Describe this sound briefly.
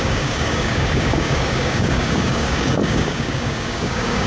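Inside a small vehicle driving on a road with the window open: the engine runs with a steady hum under loud road and wind noise.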